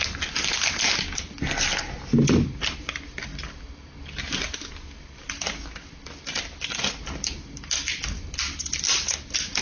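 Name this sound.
plastic bag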